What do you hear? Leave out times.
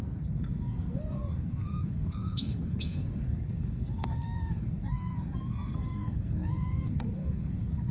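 Many short, rising-and-falling chirping animal calls over a steady low rumble.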